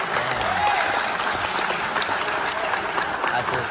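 Spectators' applause after a point in a badminton match, a dense spread of clapping with a few voices mixed in, slowly tapering off.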